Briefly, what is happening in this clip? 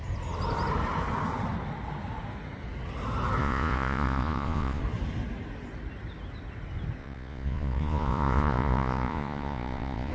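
Wind buffeting a phone's microphone as a continuous low rumble.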